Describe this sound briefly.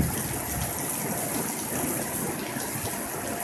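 Heavy rain pouring steadily in a thunderstorm.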